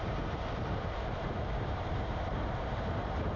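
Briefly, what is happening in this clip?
Road noise heard from beneath a moving truck: steady tyre roar on the pavement and air rushing past the underbody, with drivetrain hum underneath.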